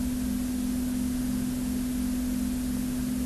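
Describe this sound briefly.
A faint steady hum.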